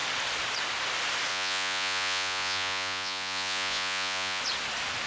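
Steady outdoor ambient hiss with faint, brief high chirps scattered through it and a low hum during the first half.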